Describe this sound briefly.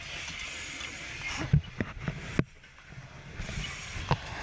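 Firefighting hose line being worked at a house fire.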